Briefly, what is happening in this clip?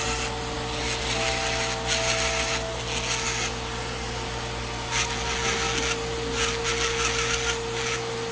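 Electric nail drill running with a steady whine, its bit grinding down a thick fungal toenail in short, irregular passes of rasping noise.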